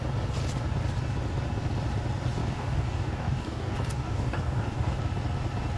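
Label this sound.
truck engine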